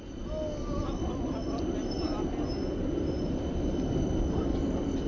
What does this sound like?
Sound effects > Vehicles
Outdoor recording of a tram at the Helsinki Päärautatieasema tram stop. Captured with a OnePlus 8 Pro using the built‑in microphone.
vehicle, rail, tram